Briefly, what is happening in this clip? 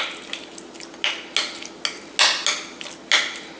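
Metal utensil clinking and scraping against a ceramic bowl as diced raw tuna is stirred into spicy mayo and sriracha.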